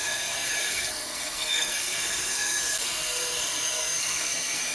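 Band saw running and cutting through a wooden board, rough-cutting it along a marked line. A steady hiss of the blade in the wood over the running saw.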